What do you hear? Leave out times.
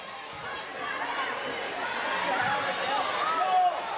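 A basketball being dribbled and bouncing on a hardwood gym floor during play, over the steady chatter and calls of a crowd of spectators echoing in a large gym.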